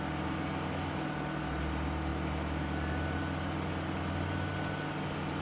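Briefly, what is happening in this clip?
Winch motor running under load, pulling a stuck pickup out of deep mud.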